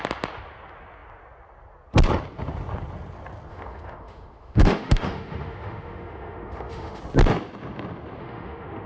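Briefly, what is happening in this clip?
200-gram fireworks fan cake firing.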